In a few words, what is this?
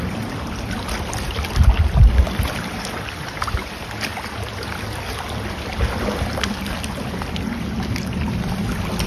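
wind noise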